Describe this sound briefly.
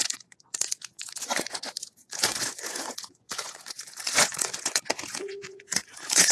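Foil trading-card pack wrappers being torn open and crumpled by hand.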